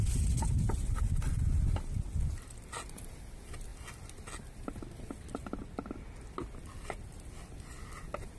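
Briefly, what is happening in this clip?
Kitchen knife cutting raw meat into chunks on a wooden cutting board.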